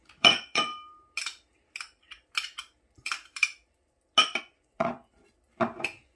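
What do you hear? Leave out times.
Metal spoon clinking and scraping against glass bowls as chopped vegetables are tipped into a glass mixing bowl: a run of irregular sharp clinks, some with a short glassy ring.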